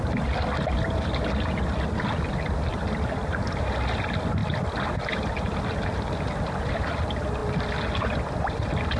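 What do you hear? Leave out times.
Ducks bathing in a shallow plastic tub of water.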